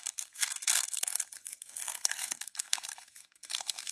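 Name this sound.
foil wrapper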